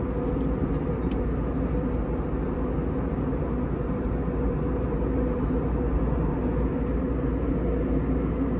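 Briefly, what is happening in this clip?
Steady cabin drone of an Airbus A320 in flight, heard from a window seat: jet engine and airflow noise with a constant low hum running through it.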